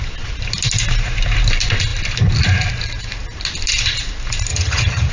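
Metal climbing hardware, such as carabiners and a rope device, clicking and clinking irregularly as it is handled during rigging, with a sharp click about four seconds in. A low steady rumble runs underneath.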